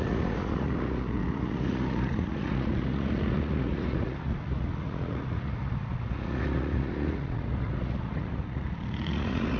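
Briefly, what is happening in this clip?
Single-cylinder four-stroke dirt bike engine under way off-road, its pitch rising and falling repeatedly as the throttle opens and closes through the gears, over a constant rush of wind and riding noise.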